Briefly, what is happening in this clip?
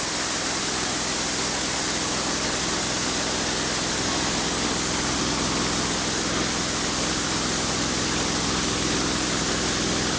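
Pressure washer wand spraying water through a wide white (40-degree) tip onto a concrete sidewalk: a steady hiss of spray over the steady hum of the washer's motor.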